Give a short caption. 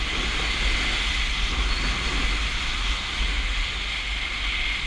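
Snowboard sliding and carving on hard-packed groomed snow.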